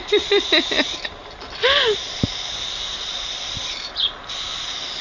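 Aerosol spray-paint can hissing in about three spurts with short pauses as letters are sprayed onto a wall. There are short vocal sounds in the first second and again about two seconds in.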